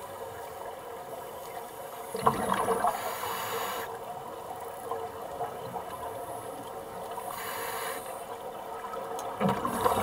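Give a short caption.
Scuba regulator breathing underwater: a thin hiss on each inhale.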